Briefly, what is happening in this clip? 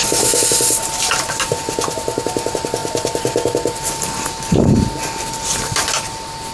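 A thin plastic card scraping and rubbing across soft whipped-cream frosting as the top of a cake is smoothed flat on a metal turntable.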